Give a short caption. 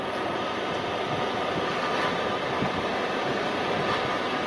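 Glassworker's bench torch burning with a steady rushing hiss while glass rods are melted in its flame.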